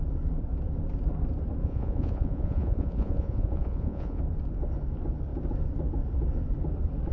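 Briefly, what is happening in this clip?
Milan SL MK2 velomobile rolling at race speed, heard on board: a loud, steady low rumble of tyres and drivetrain carried through the shell, with a few faint sharp ticks.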